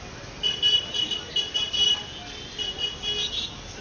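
A vehicle horn sounding a rapid series of short, high-pitched toots over steady street traffic noise. It starts about half a second in and stops just before the end.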